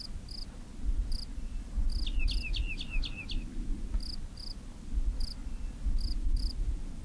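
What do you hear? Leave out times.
Outdoor wildlife ambience fading in.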